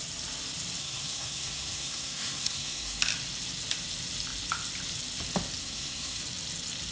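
A pat of butter melting and sizzling in a hot frying pan: a steady high hiss with a few small pops scattered through it.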